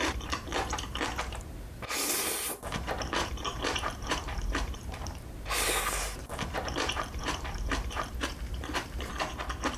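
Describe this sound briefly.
Close-miked eating: instant noodles slurped up in several short bursts, with wet chewing and small clicks of food in the mouth between them.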